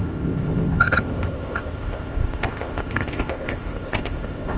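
Off-road 4x4's engine running low, heard inside the cabin while driving over rough grass, with scattered knocks and rattles from the body and suspension. A brief beep sounds about half a second in.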